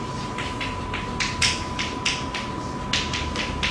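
Chalk writing on a blackboard: a rapid, irregular series of short taps and scratches, about five a second, as a line of symbols is written. A faint steady high tone runs underneath.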